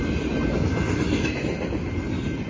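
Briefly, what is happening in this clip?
Fast BNSF double-stack container train passing a grade crossing.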